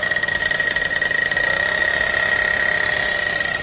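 120cc paramotor engine and propeller running steadily on a trike under taxi, with a strong steady high-pitched tone over the engine note. The sound drops off suddenly near the end.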